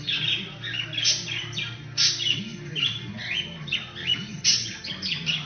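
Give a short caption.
A cockatiel nibbling and biting into a piece of apple with its beak: irregular short crunching clicks, some in quick clusters.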